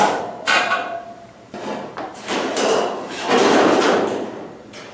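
Thin aluminium sheet panels knocking and flexing as they are handled and fitted against an aluminium kayak hull. Two sharp knocks near the start, then longer rattling swells, the loudest a little past the middle.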